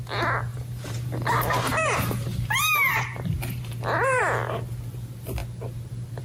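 Very young kittens mewing: several short, high cries that rise and fall in pitch, coming about a second apart, the loudest about two and a half seconds in.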